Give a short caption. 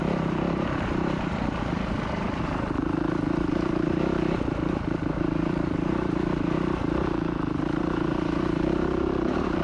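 Dirt bike engine running hard.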